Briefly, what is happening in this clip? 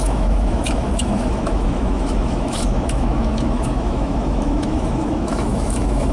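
Steady low hum inside a car's cabin under the mouth sounds of eating, chewing and smacking, with scattered clicks and rustles.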